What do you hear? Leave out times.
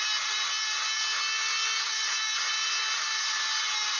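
Handheld corded electric grinder running steadily, its bit grinding into the wood of a ficus trunk chop to hollow it into a round, smooth cavity. A constant motor whine over the rasp of the bit on wood, the pitch dipping slightly now and then as the bit bears on the wood.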